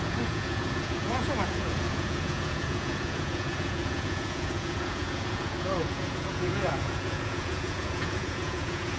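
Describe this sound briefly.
Steady motor drone from workshop machinery running without a break.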